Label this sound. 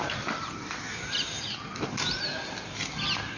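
birds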